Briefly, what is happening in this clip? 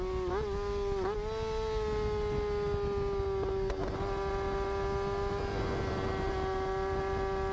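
Yamaha YZF-R6's inline-four engine running at high revs while the bike is ridden hard, a loud, high steady whine. Its pitch creeps slowly upward and dips briefly a few times.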